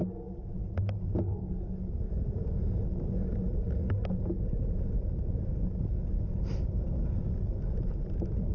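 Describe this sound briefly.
Wind buffeting the microphone in a steady low rumble while a cyclocross bike is ridden over rough ground, with scattered clicks and rattles from the bike.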